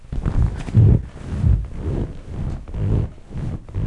Person standing up, sitting down and rocking on leather couch. Leather stretching and squeaking. Can be used for foley and movements across materials and leather. Recorded with a zoom H6 recorder/ microphone on stereo. Recorded in South Africa Centurion Southdowns estate. This was recorded for my college sound assignment.